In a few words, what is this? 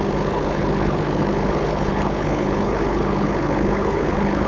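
hum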